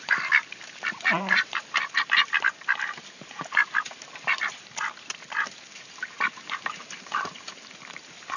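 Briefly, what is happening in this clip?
A small flock of pet ducks (Pekins, Cayugas and Welsh Harlequins) quacking in rapid, overlapping chatter.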